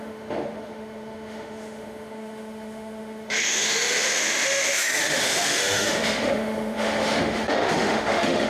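A pneumatic cut-off tool (zip wheel) starts suddenly about three and a half seconds in and runs with a loud air hiss for about two and a half seconds, then spins down with a falling whine. A few knocks and clatter follow near the end.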